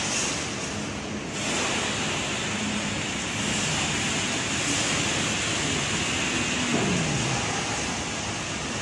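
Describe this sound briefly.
Loud, steady industrial machinery noise under an electric double-girder overhead crane as it hoists a bundle of steel bars on a lifting beam.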